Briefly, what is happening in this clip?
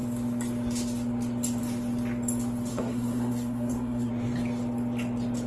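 Steady low electrical hum with a few faint light clicks and taps from thin wooden kit pieces and a pencil being handled.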